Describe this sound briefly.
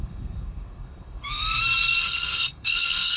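A juvenile peregrine falcon calls over and over.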